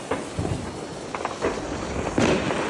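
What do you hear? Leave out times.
Firework rocket from a Weco assortment launching out of a rack.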